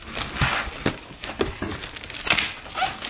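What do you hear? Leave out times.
Cardboard packaging being opened by hand and a plastic-wrapped case pulled out: irregular crinkling of the plastic wrap mixed with scrapes and small knocks of the box.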